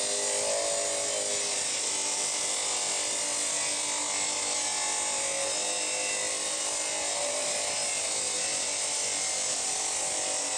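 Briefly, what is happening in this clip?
Knocks and rattles of steel being set in the vise.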